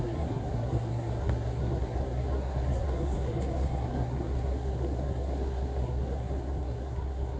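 JR Shikoku 2000-series diesel railcar idling at a standstill: a steady low engine hum.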